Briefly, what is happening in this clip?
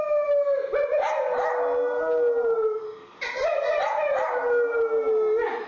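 An old small long-haired dog howling, a voice that sounds like an old man's: two long howls, each sliding slowly down in pitch.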